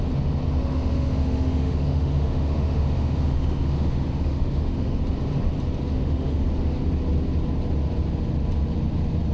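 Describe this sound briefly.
Steady low engine and road rumble of a moving vehicle, heard from on board.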